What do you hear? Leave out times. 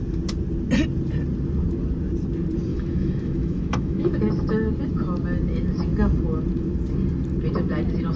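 Steady low rumble inside the cabin of a Boeing 747-8 rolling out on the runway after landing and turning off to taxi, with its engines at low thrust and a steady low hum.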